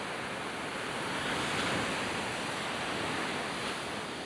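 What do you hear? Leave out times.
Small waves breaking and washing up on a sandy beach.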